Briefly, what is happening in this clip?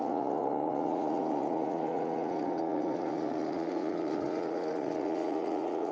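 Simulated tank engine sound played through the Heng Long King Tiger RC tank's sound unit speaker as the tank drives, revving up, holding steady at a higher pitch.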